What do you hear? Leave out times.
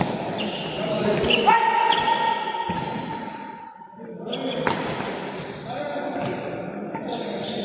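Badminton rally in a large echoing indoor hall: rackets striking the shuttlecock and players' footsteps on the court, under steady voices of players and onlookers.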